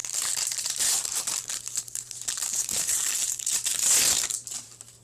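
Foil wrapper of a 2015-16 Upper Deck Series 2 hockey card pack being torn open and crinkled by hand: a dense crackle for about four seconds that dies away near the end.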